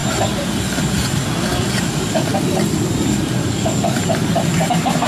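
Chickens clucking in quick runs of short notes, a few a second, busiest and loudest near the end, over a steady low background hum.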